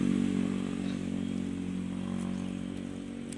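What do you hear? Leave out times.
A small engine passing close by.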